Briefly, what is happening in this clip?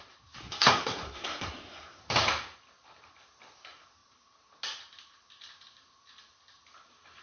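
Scattered plastic clicks, knocks and clunks from handling a switched-off Dyson DC25 upright vacuum cleaner, its motor silent.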